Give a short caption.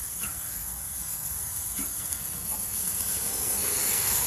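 Chicken tenders sizzling on a hot kamado grill grate, with metal tongs clicking and scraping against the grate as the pieces are turned.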